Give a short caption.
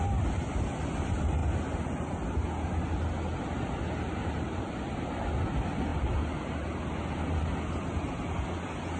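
Ocean surf breaking on a beach, a steady wash of noise, with patchy low rumble underneath.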